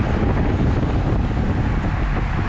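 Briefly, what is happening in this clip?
Steady wind rush over the microphone of a camera on a bicycle moving at about 23 mph in a race pack.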